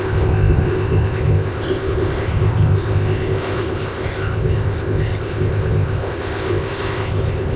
Maribor, Slovenska ulica, laundry - cleaning machines
recorded at the open window of a laundry, noisy cleaning machines from the laundry
(SD702, DPA4060)
Maribor, Slovenia, 3 August, ~12:00